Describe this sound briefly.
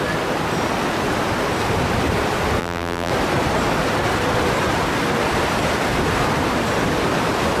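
Rushing white water in a rafting ride's artificial rapids channel, a steady, unbroken rush.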